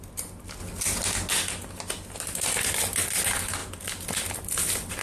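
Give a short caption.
Packaging being crinkled and rustled by hand.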